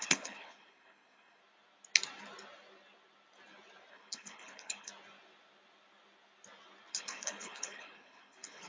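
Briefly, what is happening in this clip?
Typing on a computer keyboard in about five short bursts of keystrokes with pauses between them.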